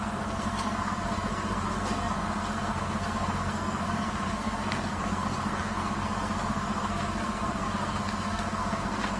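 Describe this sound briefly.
A steady machine hum with a low drone, unchanged throughout.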